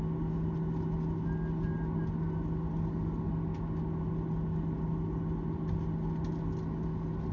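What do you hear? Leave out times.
Boeing 737-900 cabin noise while taxiing: the engines run at low power with a steady drone and a strong constant low hum. A few faint clicks can be heard.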